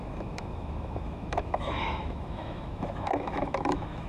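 Scattered clicks and light knocks of an RC car's plastic body shell being unclipped and lifted off its chassis, with a cluster of clicks near the end and a short soft breathy sound about halfway through.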